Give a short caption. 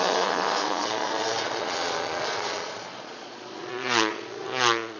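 Four-stroke 150 cc underbone race motorcycles running at high revs.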